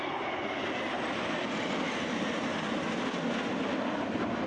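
Four F-16 fighter jets passing overhead in close formation: a loud, steady jet roar, with a faint whine sliding down in pitch in the first second.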